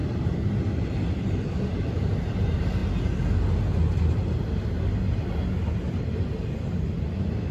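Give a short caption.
Florida East Coast Railway intermodal freight train passing at speed: a steady low rumble of wheels rolling on the rails.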